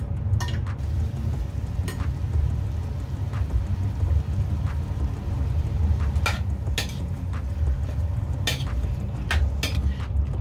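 Marinated chicken pieces frying in a hot stainless steel pan with sautéed garlic and onion, a faint sizzle, broken by sharp knocks and clinks of the pieces and a metal spatula against the pan, more of them in the second half. A low steady hum runs underneath.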